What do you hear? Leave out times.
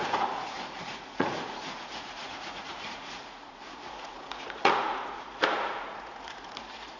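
Hand scrubbing on car interior surfaces.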